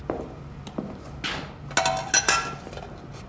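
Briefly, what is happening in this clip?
Metal kettle and enamel mugs being handled: a few knocks.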